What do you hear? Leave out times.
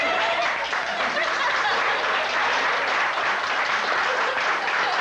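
A roomful of people applauding steadily.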